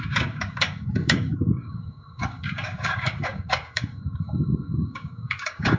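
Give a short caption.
Irregular metallic clicking from a wrench working the alignment bolt on a microwave antenna's pole mount during fine alignment, over a low, fluctuating rumble of wind on the microphone.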